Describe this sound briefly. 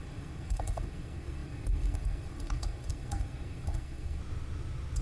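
Computer keyboard typing: irregular runs of key clicks with short pauses between them.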